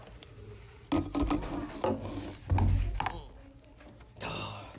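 Wooden library chair scraping and knocking against the floor and table as someone sits down, with rubbing and several thumps, the heaviest about three seconds in.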